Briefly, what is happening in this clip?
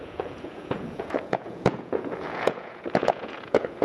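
Many fireworks going off at once.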